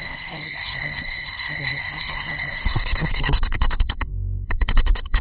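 Deafeningly loud, distorted jump-scare noise: a harsh clipped blare with a steady shrill tone over it, which starts stuttering rapidly about three seconds in, drops out for a moment at about four seconds, then comes back.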